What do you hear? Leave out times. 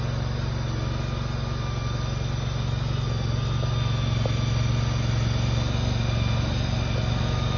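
Engine of the machine moving the shed, running steadily at a constant speed.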